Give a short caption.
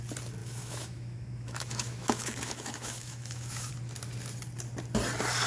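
Tissue paper crinkling and rustling as wrapped packages are handled and lifted out of a cardboard box.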